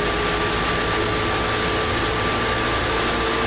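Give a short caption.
Rubber-tyred automated people-mover train running through a tunnel, heard from inside the front car: a steady rumble and rolling noise with a steady high tone and a motor whine that climbs slowly in pitch as it picks up speed.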